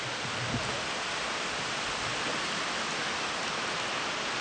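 Steady hiss of heavy hurricane rain pouring onto wet pavement.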